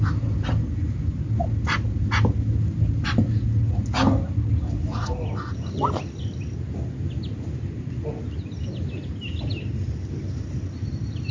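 Dry straw rustling and clicking in a Muscovy duck's nest over a low steady hum. In the second half come faint, short, high peeps from newly hatched Muscovy ducklings.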